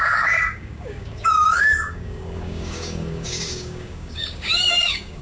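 Birds calling: a few short whistled calls, one rising in pitch about one and a half seconds in and another near the end.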